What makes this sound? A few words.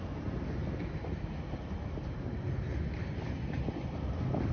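freight train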